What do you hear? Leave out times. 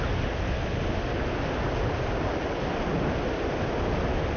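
Steady rush of river water running through a riffle, with wind rumbling on the microphone.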